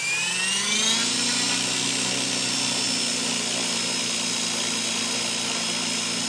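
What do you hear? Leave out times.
Align T-Rex 600 Pro radio-controlled helicopter spooling up.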